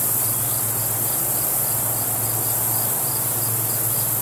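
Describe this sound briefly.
Steady, high-pitched chorus of summer insects droning without a break, with a faint low hum underneath.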